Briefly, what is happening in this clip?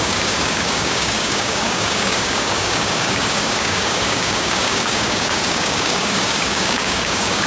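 Steady gentle rain falling.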